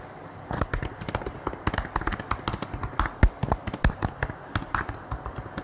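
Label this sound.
clicks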